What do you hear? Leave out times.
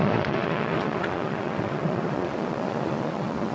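Aerial firework shells bursting.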